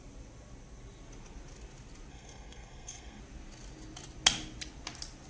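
Scissors snipping paper, faint: a few small snips and clicks trimming the edges of a paper sentiment strip, with one sharper click a little before four and a half seconds in.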